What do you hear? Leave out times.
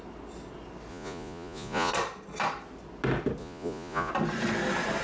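Metal clinks and knocks from a stand mixer's flat beater and steel bowl being handled, the beater pulled off the shaft and set down on the mixer's metal base.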